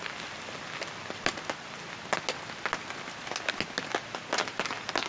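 Charcoal grill with seafood cooking over glowing coals, giving a dozen or so sharp pops and crackles at irregular intervals, the loudest about a second in.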